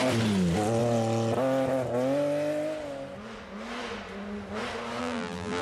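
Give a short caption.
BMW M3 E36 rally cars' straight-six engines revving hard as they pass one after another on a gravel stage. The pitch repeatedly climbs through the gears and drops away on lifts and shifts.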